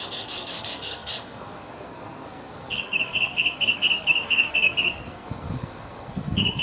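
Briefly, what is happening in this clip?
A small songbird calling from a treetop.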